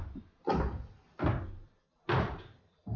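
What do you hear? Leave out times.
Wooden knocking: light taps and clicks as wooden pieces are handled.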